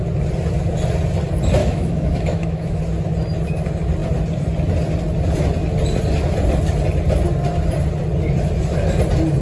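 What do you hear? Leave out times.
Inside an articulated city bus under way.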